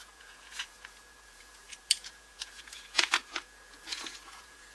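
Light plastic clicks and taps from handling a cordless-phone battery pack and a clip-on battery charger with a spring-loaded clear plastic clamp, a few scattered clicks with a quick cluster about three seconds in.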